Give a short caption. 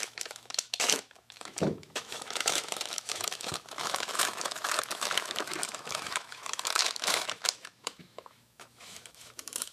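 Shiny wrapping paper of a cookie pack crinkling and tearing as it is unwrapped by hand, with a thin plastic cookie tray crackling as it is pulled out.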